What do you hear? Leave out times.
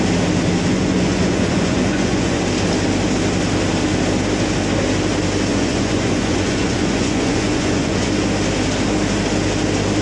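Shri Ganesh threshing machine running steadily with a loud, even mechanical hum.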